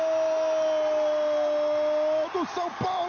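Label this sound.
commentator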